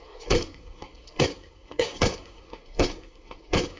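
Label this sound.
pistol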